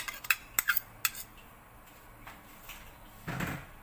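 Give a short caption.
Metal kitchenware clinking.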